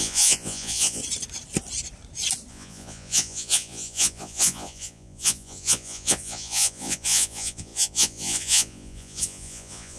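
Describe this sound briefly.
A large machete-style blade being drawn along a freshly cut green branch, shaving off its bark in quick repeated scraping strokes.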